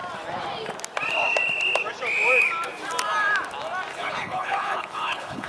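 Umpire's whistle blown twice, a long steady blast about a second in and a shorter one just after, with players and onlookers shouting around it.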